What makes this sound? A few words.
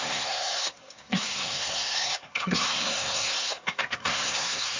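cordless drill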